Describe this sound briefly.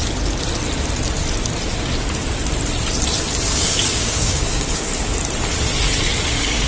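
Hot oil sizzling steadily as dough piroshki deep-fry, swelling to a louder, brighter crackle a few times.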